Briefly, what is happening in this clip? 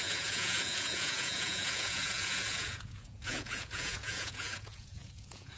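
RC rock crawler's electric motor and geared drivetrain whirring under load as it climbs over logs and branches.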